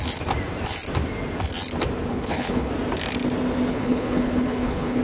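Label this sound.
ratchet wrench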